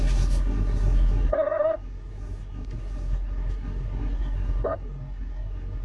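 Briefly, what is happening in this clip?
SUV running in reverse, heard from inside the cabin as a steady low rumble.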